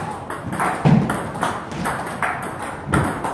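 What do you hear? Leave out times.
Table tennis rally: the ball clicks off the bats and the table in a steady back-and-forth.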